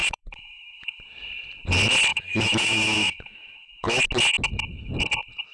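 A man's voice in three loud, distorted bursts of speech that the transcript does not catch, with a steady high-pitched electrical whine underneath in the pauses.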